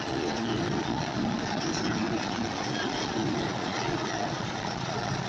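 Walk-behind self-propelled reaper's small engine running steadily as the machine is driven and turned.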